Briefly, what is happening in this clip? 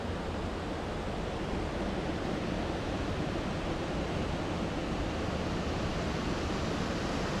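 Waterfall's falling water rushing steadily, an even, unbroken hiss.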